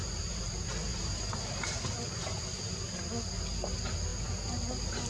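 Steady, high-pitched drone of insects, two even tones held without a break, over a low rumble with a few faint ticks.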